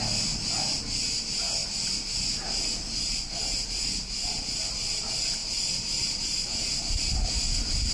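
A steady, high, finely pulsing chirring of insects in the background. A few low handling thumps come around three-quarters of the way in, and small clicks come near the end.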